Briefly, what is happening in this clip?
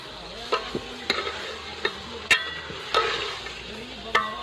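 Chicken pieces sizzling as they fry in oil in a metal pot while a metal ladle stirs them.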